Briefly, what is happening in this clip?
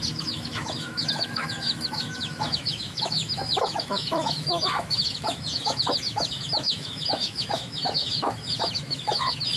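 Village hens (ayam kampung) clucking as they forage, over a constant chorus of chicks peeping in rapid short high notes.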